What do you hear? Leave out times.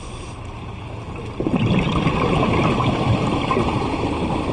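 Muffled rushing and gurgling of water heard underwater.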